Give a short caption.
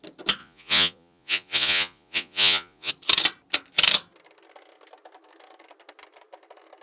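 Small neodymium magnet balls clicking and snapping together as they are pushed, split and pressed into place with a plastic card and fingers: a long run of sharp, irregular clicks.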